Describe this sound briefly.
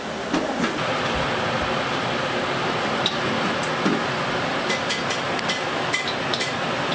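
Metal cookware handling: a wire blanching basket and pots clinking and knocking.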